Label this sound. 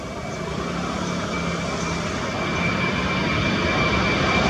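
jet airliner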